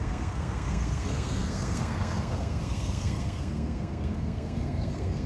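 Outdoor city ambience dominated by a steady, fluttering low rumble of wind on the microphone, over distant traffic noise.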